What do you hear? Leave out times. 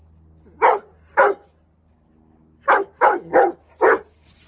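Rottweiler barking: eight loud, short barks in groups of two, two and four.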